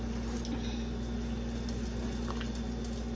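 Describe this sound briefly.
Thick homemade Alfredo sauce bubbling in a pot while it is stirred: soft wet patter with a few light clicks, over a steady low hum. The sauce is cooking too fast on the heat.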